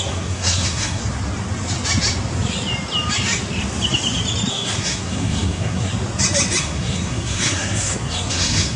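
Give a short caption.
Birds calling: many short, high chirps and squawks scattered throughout, with a few quick trills, over a steady low hum.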